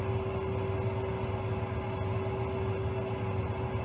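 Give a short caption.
Gas boiler running: a steady mechanical hum with one constant mid-pitched tone over a low drone.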